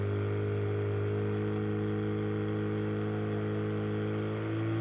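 Portable fire pump engine running hard and steady, pushing water through the attack hoses. Its pitch shifts slightly near the end.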